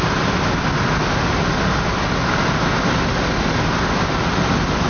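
Steady rumble of a car driving at speed, engine and tyre noise heard from inside the cabin.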